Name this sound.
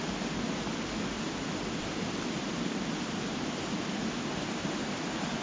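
rushing noise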